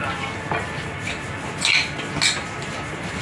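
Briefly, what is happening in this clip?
Salad being tossed in a glass bowl.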